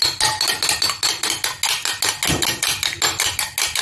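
Metal spoon beating an egg in a small glass bowl, clinking against the glass in a quick, steady rhythm.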